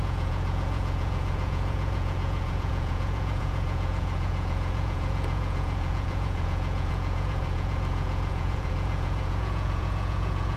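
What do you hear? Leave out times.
Tractor engine running steadily, heard from inside the cab, while the dump wagon's box is hoisted to tip out its load of sawdust.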